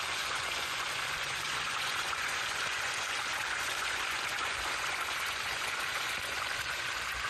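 Whole rockfish frying in hot oil in a pan: a steady sizzle with small pops throughout.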